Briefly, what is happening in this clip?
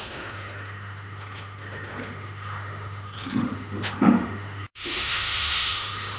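Uncooked glutinous rice grains shifting and rattling against a stainless steel bowl as a tin measure is lifted out of the rice, with a swell of grainy hiss and scattered clicks.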